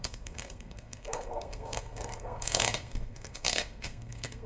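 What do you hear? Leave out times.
Foil booster pack wrapper crinkling and rustling as it is pulled open and the cards are slid out.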